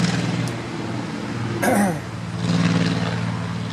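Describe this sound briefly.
Scattered sharp clicks and knocks.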